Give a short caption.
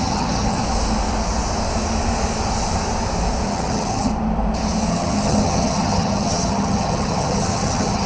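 Spray gun hissing steadily over a low machine drone.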